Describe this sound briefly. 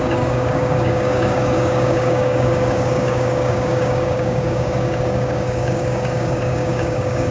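Rice mill's paddy huller running steadily while hulled bamboo rice streams from its chute into a basin.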